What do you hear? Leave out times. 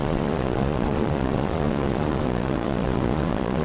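Ocean surf washing onto the beach, a steady rush of waves with no breaks.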